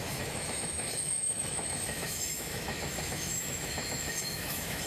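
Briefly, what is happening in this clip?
Empty ballast hopper wagons of a freight train rolling past: wheels rumbling and clattering over the rail joints, with a thin high wheel squeal on the curve.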